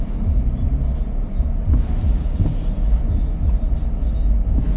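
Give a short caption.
Inside a car in the rain: a steady low rumble of the car at a standstill or creeping.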